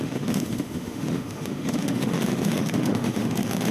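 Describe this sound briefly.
A coach's engine running close alongside, mixed with wind rushing over the microphone and frequent short crackles.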